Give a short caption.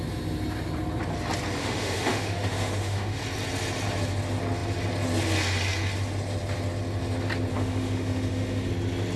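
Diesel engine of a MAZ timber truck running steadily under the load of its loader crane, its note shifting as the crane works.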